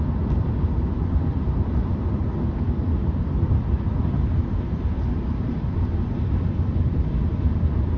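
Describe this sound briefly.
Road noise inside a car cabin driving at freeway speed: a steady, loud, low rumble.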